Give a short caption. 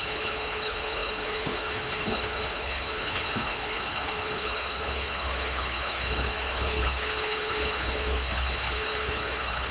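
Stick vacuum cleaner running steadily on carpet, with a steady high whine.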